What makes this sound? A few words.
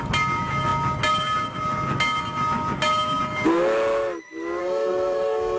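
train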